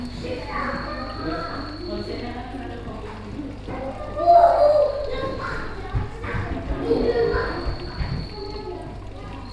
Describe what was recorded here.
Norway, Oslo, reptiles, water, children, binaural